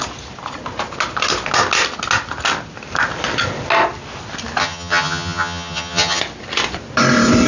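Irregular sharp plastic clicks and snaps as the clips of a Sony DualShock 4 (CUH-ZCT2U) controller's shell release while its two halves are pried apart with a small flathead screwdriver; the loudest snap comes about three and a half seconds in. A second of rubbing and handling noise follows near the end.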